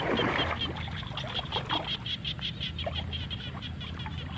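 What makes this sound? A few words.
water splash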